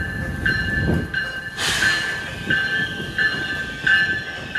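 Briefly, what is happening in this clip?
Locomotive bell ringing at an even pace, about nine strokes, over the low rumble of a train.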